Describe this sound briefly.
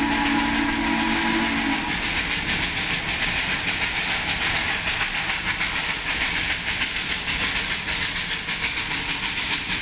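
Approach of No. 734, a 2-8-0 steam locomotive.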